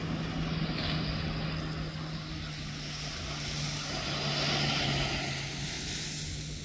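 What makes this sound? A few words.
motorboat engine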